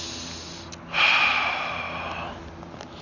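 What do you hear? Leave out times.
A man's breathing close to the microphone.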